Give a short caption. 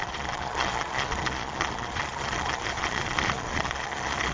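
Steady wind rush and tyre rumble on a bicycle-mounted camera's microphone while riding in a road race bunch.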